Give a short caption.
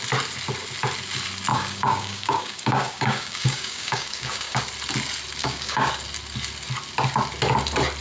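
Spatula scraping and knocking against a non-stick frying pan as rice and egg are stir-fried, in quick, irregular strokes over a steady light sizzle.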